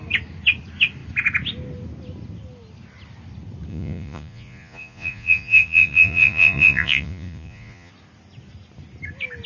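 A bird chirping in short, high repeated notes: a few scattered chirps, then a rapid run of about a dozen notes in the middle, and another quick cluster near the end, over a low steady background rumble.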